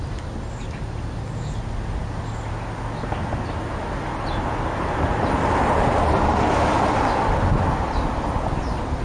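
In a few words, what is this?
car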